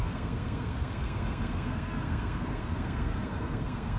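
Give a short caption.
Steady road rumble and wind noise of the electric 2023 Volkswagen ID.Buzz on the move, even in level throughout.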